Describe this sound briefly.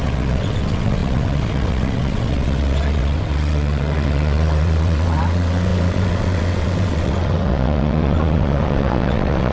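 Polaris Ranger side-by-side utility vehicle running as it drives along, a steady low engine drone.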